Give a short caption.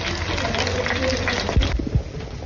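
Breaded pork fillets sizzling and crackling in hot oil in a pan.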